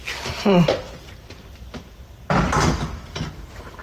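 A single sharp knock about two and a half seconds in, from the glass pot lid being handled over the steel cooking pot.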